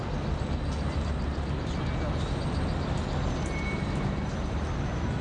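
Steady city street traffic noise, with the low engine rumble of a coach bus passing close by.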